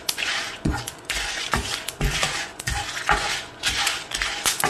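Whole spices (coriander seed, cumin, fennel and dried red chillies) roasting in a pan as they are stirred, with irregular sharp pops and crackles as the seeds pop. The popping is the sign the masala is roasted enough.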